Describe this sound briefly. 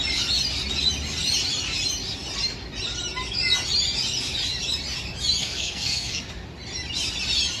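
Wild lorikeets and other wild birds chattering in a dense, continuous high-pitched chorus.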